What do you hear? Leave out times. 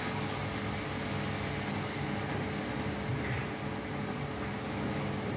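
Food being stirred in a non-stick pan with a wooden spatula: scraping and a few knocks against the pan, over a steady mechanical hum.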